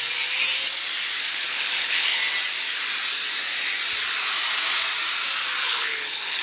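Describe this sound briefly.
Angle grinder with a cutting disc slicing through a hollow clay brick: a loud, gritty hiss over a motor whine that wavers up and down in pitch as the disc bites into the cut.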